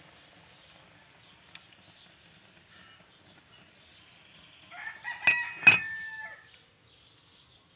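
A rooster crows once, about five seconds in, lasting under two seconds, with two sharp knocks sounding during the crow.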